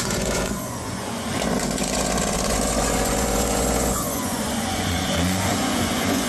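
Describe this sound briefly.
Diesel engine of a long-nose American semi truck revved again and again while parked, the revs rising and falling with turbo whistle, black smoke pouring from its twin straight stacks.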